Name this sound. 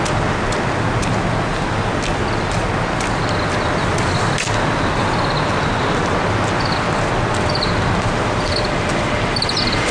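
ambient noise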